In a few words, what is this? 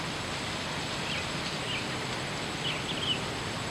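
birds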